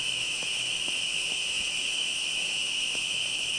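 Fireworks from hundreds of firework batteries firing at once, heard as a steady high hiss with a few faint pops scattered through it.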